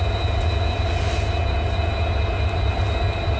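Steady low rumble and hum of trains in a station, with a few steady whining tones above it.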